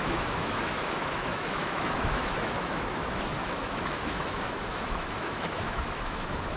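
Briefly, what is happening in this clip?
Sea surf: a steady rush of waves breaking and washing along the shore, with a few gusts of wind buffeting the microphone.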